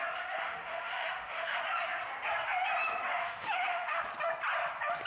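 A pack of hunting hounds baying on a hare's trail, many voices overlapping and growing louder as the pack closes in.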